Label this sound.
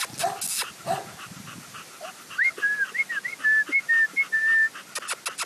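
puppy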